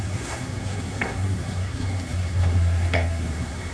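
A wooden spatula stirring diced tomatoes and onions in a frying pan: a few soft, separate scrapes and taps against the pan over a steady low hum.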